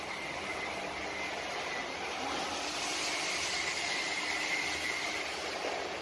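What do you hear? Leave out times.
Steady machinery noise of a metal fabrication shop floor.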